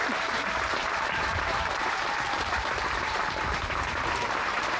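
Audience applauding, many people clapping steadily at an even level.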